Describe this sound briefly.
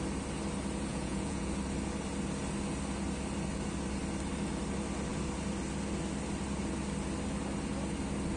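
Engine of a small passenger engine boat running steadily under way.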